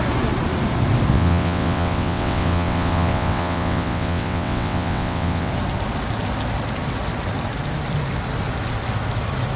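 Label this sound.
rain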